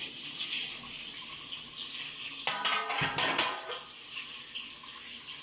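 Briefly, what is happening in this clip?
Tap water running and splashing into a stainless-steel sink while a large metal tray is scrubbed and rinsed, with irregular clanks and knocks of the tray and louder splashing surges now and then.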